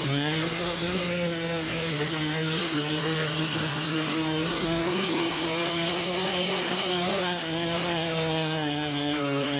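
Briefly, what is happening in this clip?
Diesel engine of a Ford Super Duty pro street pickup running at full throttle while pulling a sled, at high, fairly steady revs that slowly sag late in the run.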